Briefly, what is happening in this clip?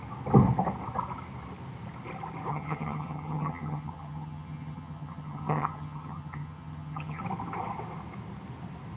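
Kayak paddle strokes.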